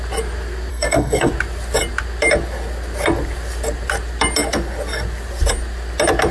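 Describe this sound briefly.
Metal clicks and clinks of a 17 mm wrench turning the forcing screw of a double flaring tool, forming a flare in a nickel-copper brake line.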